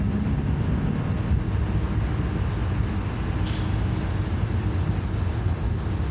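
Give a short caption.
Double-stack container train rolling past: a steady rumble of steel wheels on the rails.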